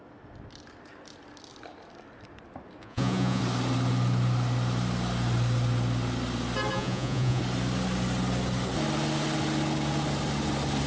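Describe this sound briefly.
Compact street sweeper running close by: a loud, steady engine and fan drone with a low hum and noisy rush.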